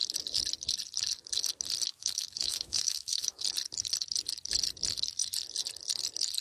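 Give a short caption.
Hands massaging the head, face and neck, with hair and skin rubbing close to the microphone.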